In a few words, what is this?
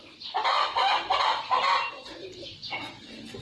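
chicken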